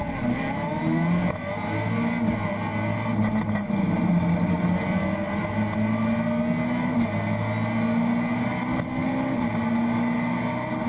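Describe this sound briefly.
Citroën Saxo VTS rally car heard from inside the cabin.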